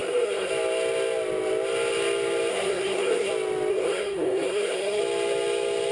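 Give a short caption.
Steam chime whistle of White Pass & Yukon Route steam locomotive No. 73: one long blast of several notes sounded together.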